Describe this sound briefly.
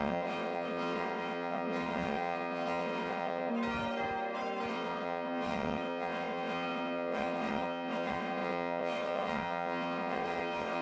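Full peal of five swinging church bells ringing together, their strokes overlapping continuously: four bells cast by Friedrich Wilhelm Schilling in 1962, tuned g', b-flat', c'' and d'', and one cast by Mathias Stapf in 1772, tuned e-flat''.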